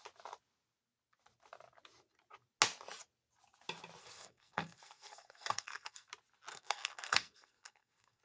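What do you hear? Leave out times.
Hands handling a boxed doll's packaging: the clear plastic window crinkles and the cardboard box rustles and tears in irregular spells, with scattered sharp clicks and taps.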